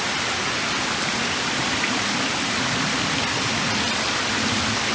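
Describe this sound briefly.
Steady, even rush of a small forest stream running over stones.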